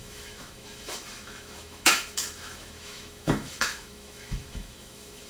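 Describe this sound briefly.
Axes being handled and set down on a blanket-covered wooden floor.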